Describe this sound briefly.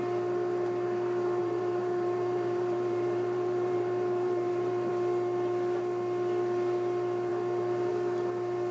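Shop vacuum running steadily with a constant whine, its hose sucking sawdust off a freshly carved MDF board.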